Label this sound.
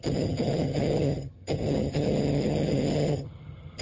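propane burner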